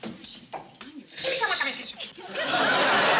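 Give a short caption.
Studio audience laughing: a few scattered chuckles.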